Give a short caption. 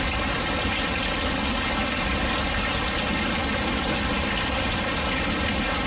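Steady rain falling, with a few sharper raindrop ticks.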